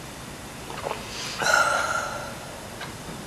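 A person gives one short, sharp breathy exhale after a swallow of liquor, about one and a half seconds in, with a few faint clicks of glass and crockery on the table.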